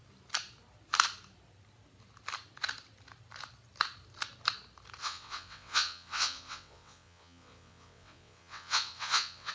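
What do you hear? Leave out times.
A 2x2 speed cube being turned fast by hand.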